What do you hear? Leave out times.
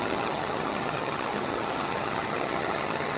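Handheld gas torch burning with a steady hiss, its flame played over the blades of pruning shears.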